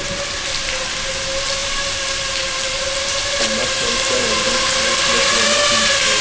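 DJI FPV drone's motors and propellers whining in flight: a steady pitched hum with higher overtones that wavers slightly in pitch, over an even hiss.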